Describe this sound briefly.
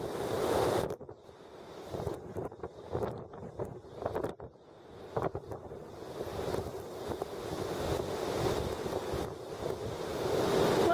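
Strong, gusty wind buffeting the camera microphone, rising and falling in irregular gusts with brief sudden lulls.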